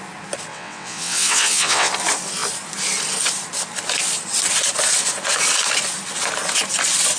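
Sheets of paper rustling and sliding as the page is changed, a run of quick crinkles and small taps starting about a second in.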